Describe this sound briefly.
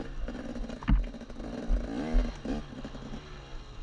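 KTM 250 XC two-stroke dirt bike engine revving up and down hard as the bike is ridden over a very rough woods trail, with knocks and clatter from the bike.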